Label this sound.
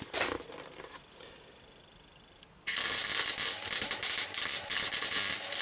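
MIG welder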